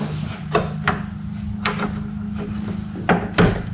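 A handful of sharp clicks and knocks as a metal grille bracket is pried and shifted against the plastic grille shell by hand, over a steady low hum that stops shortly before the end.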